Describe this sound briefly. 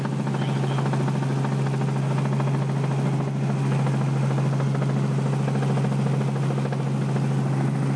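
Robinson R44 helicopter heard from inside the cabin while descending on approach to land: a loud, steady drone built on a constant low hum that holds one pitch.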